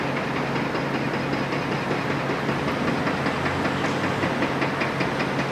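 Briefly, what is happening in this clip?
Doosan DX255LC-5 excavator's six-cylinder DL06P diesel running steadily while its grab loads demolition rubble into a steel skip, with a rapid rattling clatter of debris.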